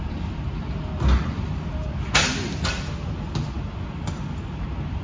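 A basketball bounced once on a hard floor with a deep thump, then, about a second later, a louder bang with a short ring as the thrown ball hits the hoop. A few lighter knocks follow, over a steady low hum of store noise.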